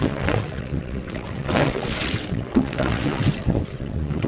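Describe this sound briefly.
Wind buffeting the microphone and small waves slapping irregularly against the hull of a bass boat drifting on open, choppy water.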